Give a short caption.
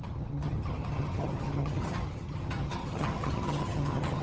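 Tram running on its rails, heard from inside the passenger car: a steady low rumble with scattered clicks and knocks from the wheels on the track.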